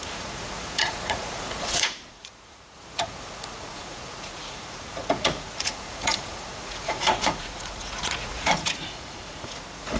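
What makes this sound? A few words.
handling noise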